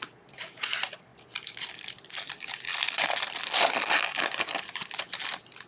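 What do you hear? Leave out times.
Foil trading card packs being torn open and crinkled by hand, in bursts.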